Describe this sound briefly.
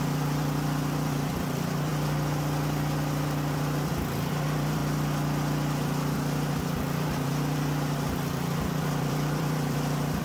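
Brand-new small gasoline engine running steadily, rattling hard enough to shake on its table.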